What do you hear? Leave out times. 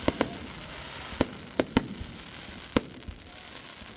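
Fireworks display.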